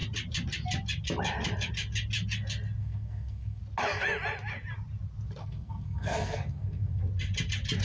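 Electric flopping-fish cat toy flapping its tail, a fast even ticking of about four to five flaps a second that stops about two and a half seconds in and starts again near the end. One loud, short sound cuts in about three and a half seconds in.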